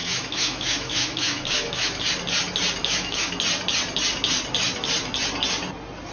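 Rapid, even rasping strokes, about five a second, of spice being ground fresh over a bowl of marinating salmon steaks; they stop about six seconds in.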